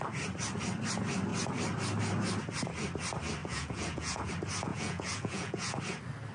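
Hand pump inflating an inflatable stand-up paddle board: a rhythmic whoosh of air with each stroke, about four a second, with light clicks along the way.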